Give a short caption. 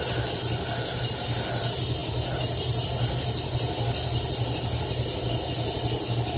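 Steady hiss over a low, constant hum: the running noise of refrigerators and a fish tank's equipment.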